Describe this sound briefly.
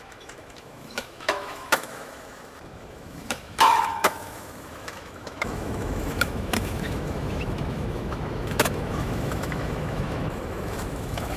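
Skateboard wheels rolling over a concrete skatepark, with sharp clacks of the board hitting a ledge and the ground.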